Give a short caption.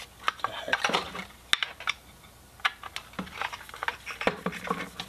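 Hands working a plastic fog light housing and its metal reflector, giving irregular small clicks, taps and rattles of plastic and metal parts knocking together.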